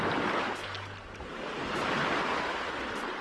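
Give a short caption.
Small lake waves washing up onto a cobble-and-pebble beach.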